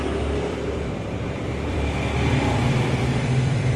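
Steady low engine-like drone that steps up in pitch a little over two seconds in, heard as the toy vehicles are pushed across a wooden table.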